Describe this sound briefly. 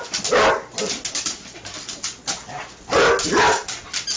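Basset hound barking in play.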